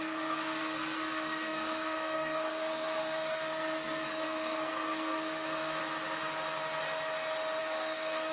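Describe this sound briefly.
CNC router's spindle motor running with a steady high whine as the gantry moves it across the plywood spoilboard, milling a thin reference line with a fine bit.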